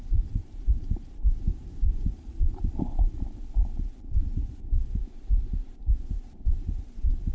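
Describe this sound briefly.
A man's heart beating hard and thumpy, picked up by a microphone strapped against his chest: a steady, even run of deep beats.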